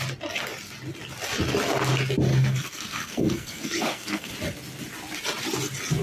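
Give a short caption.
Cellophane and foil gift wrapping crinkling and rustling as it is pulled and torn off a boxed toy.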